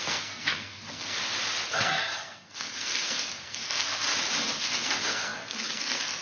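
Clear plastic wrapping bag crinkling and rustling as it is pulled off a large RC crawler truck, with a brief lull about two and a half seconds in.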